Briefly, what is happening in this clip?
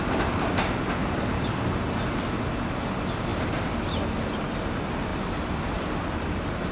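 Heavy diesel tractor-trailer running as an articulated tanker truck drives slowly past.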